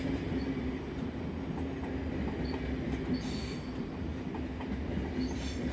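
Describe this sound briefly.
SBB double-deck passenger train hauled by an electric locomotive pulling out of the station: a low rolling rumble with wheels clicking over rail joints and points.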